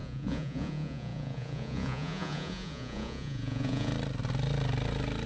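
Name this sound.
motorcycle engine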